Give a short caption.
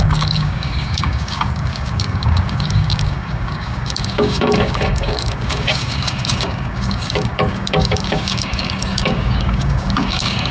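Wiring and corrugated plastic wire loom being handled and fed into place by gloved hands: scattered small clicks, rustles and rattles.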